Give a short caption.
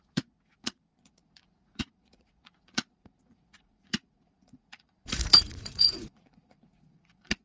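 Steel-cased .223 cartridges being thumbed out of a polymer HexMag AR-15 magazine.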